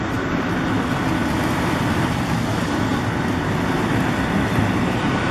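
Steady city street traffic noise, a constant low rumble of passing vehicles without distinct events.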